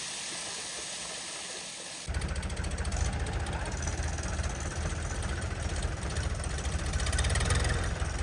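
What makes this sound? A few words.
tractor engine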